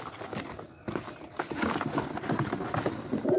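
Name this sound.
pigeon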